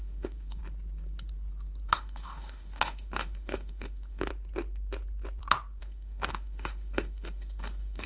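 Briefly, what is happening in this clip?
Close-miked biting and chewing of a dry white chalk-like lump: many sharp crunches and crackles, with a few louder single bites, over a steady low hum.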